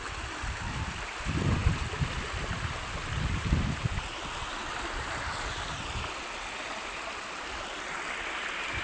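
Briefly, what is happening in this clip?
Stream water rushing steadily down smooth rock chutes and cascades.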